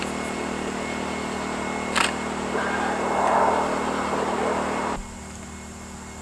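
Camera shutter clicking twice, once about two seconds in and again near the end, over the steady hum of a portable generator powering the lamp.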